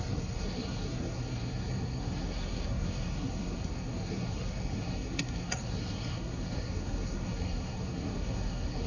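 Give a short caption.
A steady low machine hum with evenly spaced pitched lines, over which a few sharp clicks and a brief rustle come from wires and a plastic connector being handled.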